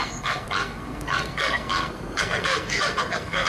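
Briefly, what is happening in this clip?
Grey herons at the nest calling.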